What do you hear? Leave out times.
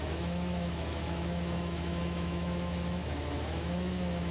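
Large band sawmill's machinery running steadily, not cutting.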